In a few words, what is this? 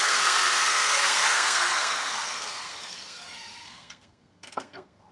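electric drill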